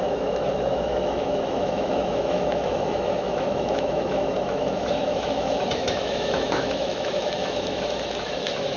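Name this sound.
gas burner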